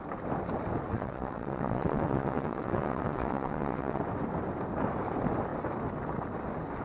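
Nissan March driving along a gravel dirt track, its tyres crunching over gravel and stones in a steady, dense crackle. Wind noise sounds on the door-mounted action camera.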